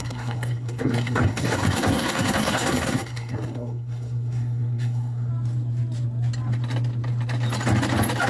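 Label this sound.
sewing machine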